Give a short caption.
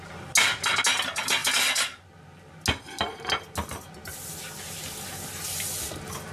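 Dishes, a bottle and utensils knocking and clinking as they are handled and set down on a stainless-steel kitchen counter.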